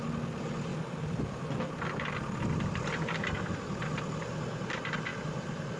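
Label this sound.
backhoe engine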